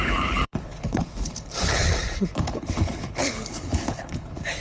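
A cat scrabbling about in a clear plastic storage tub: a run of irregular knocks and scuffs against the plastic, with one sharp knock about a second in. Before that, for a moment, comes a pulsing chorus of frog-like calls.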